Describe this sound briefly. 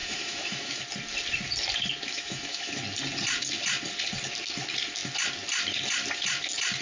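Several lions lapping water, heads down at the water's edge: a steady run of irregular wet clicks and splashes.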